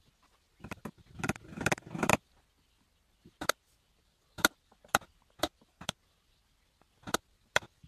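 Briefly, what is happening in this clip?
Hand tools and small metal parts being handled on a workbench.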